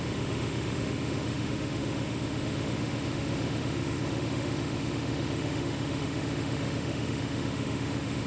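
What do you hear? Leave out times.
Steady mechanical drone of the vacuum lifter's pump running while it holds the granite slab on its suction pads.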